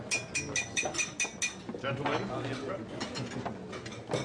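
A drinking glass tapped rapidly with cutlery, about four ringing clinks a second, the usual call for a dinner table's attention before a toast; the tapping stops about two seconds in and indistinct voices follow.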